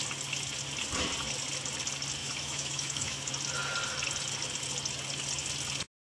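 Stew sizzling and bubbling in a glass baking dish inside a running oven, with fine crackles over a steady low hum. It cuts off suddenly near the end.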